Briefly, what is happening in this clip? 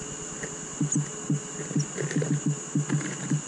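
Blue tits pecking and hammering at sunflower seeds on the wooden floor of a bird feeder.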